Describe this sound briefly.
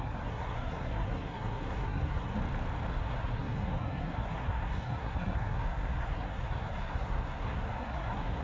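Steady road traffic noise: vehicle engines and tyres on the road.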